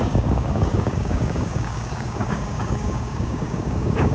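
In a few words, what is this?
excavator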